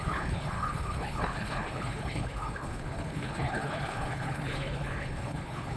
Zhonghua Rd., Pingtung City - Walking through the market
Walking in the traditional market